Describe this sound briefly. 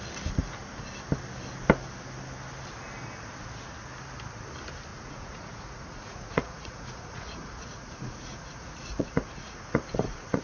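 Gloved hands handling and pressing potting soil in a ceramic pot: a soft steady hiss of handling, broken by scattered sharp knocks.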